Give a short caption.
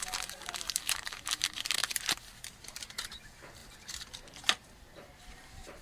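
Small clear plastic zip bag crinkling as gloved hands open it and handle the parts inside.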